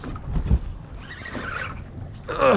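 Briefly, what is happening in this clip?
Large spinning reel being cranked hard against a heavy fish, a gag grouper by its feel.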